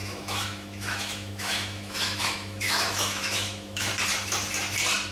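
A spoon stirring and scraping in a small bowl in quick, rhythmic strokes, about two to three a second, dissolving cornstarch in milk so the béchamel won't go lumpy. A low steady hum runs beneath.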